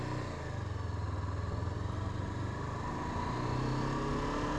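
Street motorcycle engine accelerating on a gravel road, its pitch climbing, dropping back a little about two seconds in, then climbing again. Wind buffets the helmet-mounted microphone.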